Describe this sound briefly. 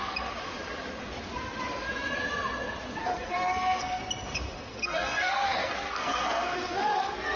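Voices and calls echoing in a badminton hall, with a few sharp hits from play on the courts.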